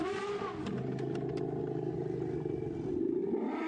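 Vehicle engine running steadily, its sound shifting about three and a half seconds in.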